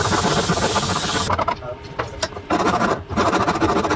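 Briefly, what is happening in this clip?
Large steel hand file rasping in repeated back-and-forth strokes across a wooden knife-handle block clamped in a bench vise.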